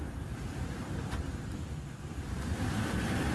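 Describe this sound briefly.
Dodge Ram 1500 V8 pickup's engine running under load and revving up in three long swells as the truck, stuck in deep mud, is driven back and forth to rock it free.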